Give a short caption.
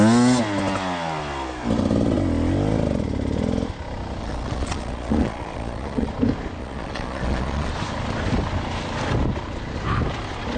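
Beta 300 two-stroke enduro motorcycle engine revving up and down in repeated short bursts of throttle on a trail.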